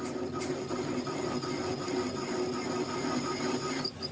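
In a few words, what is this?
machine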